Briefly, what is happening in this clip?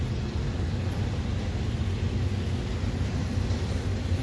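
Double-stack intermodal freight train's loaded container well cars rolling past, a steady low rumble of steel wheels on rail.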